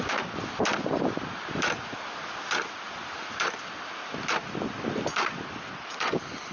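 A heavy blade chopping through a lamb's backbone into a wooden cutting board, dividing the rack into chops: about eight sharp blows, roughly one a second.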